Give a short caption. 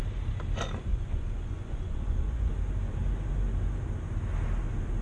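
Inside a car's cabin while driving slowly: a steady low rumble of engine and tyres on the road.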